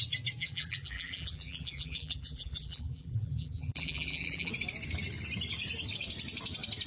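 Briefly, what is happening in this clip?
Caged lovebird chattering in the long, fast, high-pitched trill that keepers call ngekek, a rapid unbroken stream of notes.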